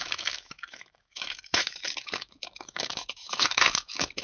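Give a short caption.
Foil wrapper of an Upper Deck MVP hockey card pack being torn open and crumpled by hand: dense crinkling and crackling.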